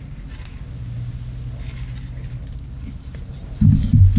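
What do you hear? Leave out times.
Blocks of reformed gym chalk being crushed: faint scattered crackles.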